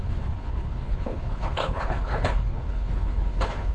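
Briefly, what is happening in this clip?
Scattered short clinks and rustles of workshop tools being handled, over a steady low hum.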